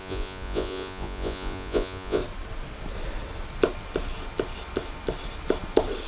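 Stylus tapping and scratching on a tablet screen while handwriting, heard as short sharp clicks: a few at first, a pause, then a quicker run of about three a second near the end, over a steady low hum.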